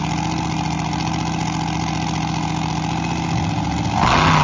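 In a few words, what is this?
race car engine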